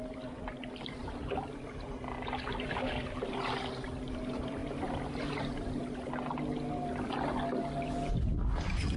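Pedal-drive kayak under way: the pedal drive's gears and propeller give a steady whirring drone, with small clicks and a slight rise in pitch as the pedalling goes on. Near the end, a sudden louder burst of knocking and handling noise comes in.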